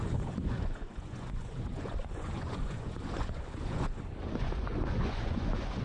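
Wind buffeting the microphone in gusts, over the wash and splash of shallow seawater.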